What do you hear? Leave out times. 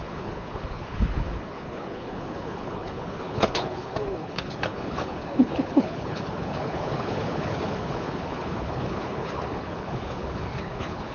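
Steady wash of ocean surf and wind blowing across the microphone.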